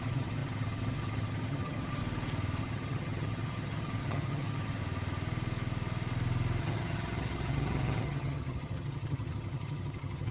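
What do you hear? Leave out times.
Small motorcycle engine idling steadily just after a cold start.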